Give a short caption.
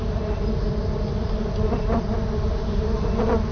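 Stingless bees buzzing steadily around their broken-open nest, with occasional knocks as the nest is handled.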